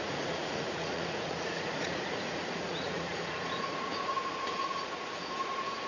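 Narrow-gauge train wagons rolling away along the track, with a steady rumble of wheels on rails. From about halfway in, a thin, steady squeal of wheels joins it as the cars take the curve.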